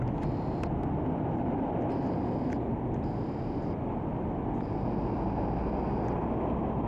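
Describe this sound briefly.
Busy city street traffic: engines of trucks, cars and scooters passing, including a yellow garbage compactor truck driving by.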